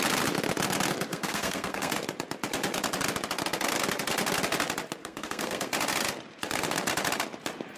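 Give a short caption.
Sustained automatic gunfire from several light machine guns and rifles firing at once: long overlapping bursts of rapid shots with only a few brief lulls.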